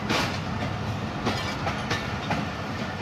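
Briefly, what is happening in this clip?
Passenger coaches of the Pakistan Express running through a station at speed without stopping: a steady rolling rumble with irregular sharp clacks of the wheels over the rail joints.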